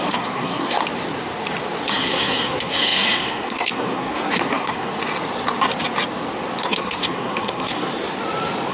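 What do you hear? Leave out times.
Light, irregular metal clicks and taps of a screwdriver tip working among the small planetary reduction gears of a Mitsubishi starter motor while grease is dabbed onto the pinions.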